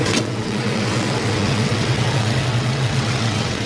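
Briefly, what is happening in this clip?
Heavy truck's diesel engine running steadily at idle, with a few short knocks or air hisses.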